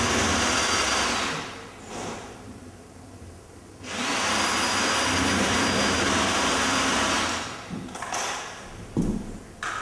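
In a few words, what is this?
noise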